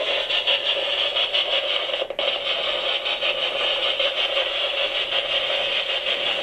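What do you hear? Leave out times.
Spirit box sweeping through radio stations: a continuous hiss of static chopped into rapid fragments.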